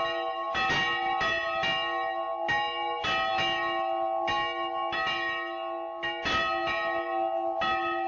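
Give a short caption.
Several monastery church bells of different pitches, rung by hand with ropes.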